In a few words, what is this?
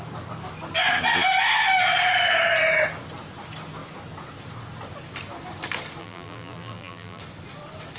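rooster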